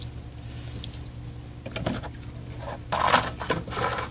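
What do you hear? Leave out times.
Rustling and crinkling as a cardboard snack box is grabbed and handled.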